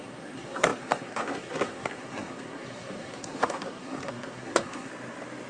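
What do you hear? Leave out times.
Scattered clicks and knocks from a Toyota Corolla's plastic front bumper cover being pressed and fitted into place along its top edge.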